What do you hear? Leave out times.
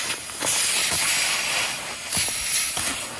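Freshly welded, still-hot metal plate hissing as it is quenched in snow.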